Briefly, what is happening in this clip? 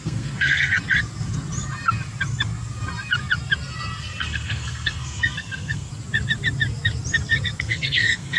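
Featherless chicken calling in short, high, repeated clucks and peeps, often in quick runs of several notes, over a steady low rumble.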